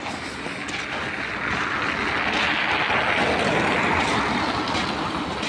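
A vehicle passing by: a rushing noise that swells to a peak about halfway through, then fades away.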